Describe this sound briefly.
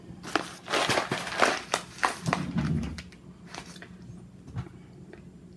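Bag of Dunkin' Donuts ground coffee crinkling as it is handled, in two spells.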